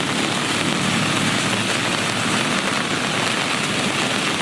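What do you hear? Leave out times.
Heavy rain pouring steadily onto a station platform and tracks, an even hiss.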